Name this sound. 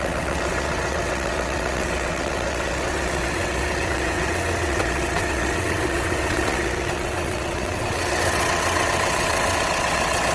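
diesel engine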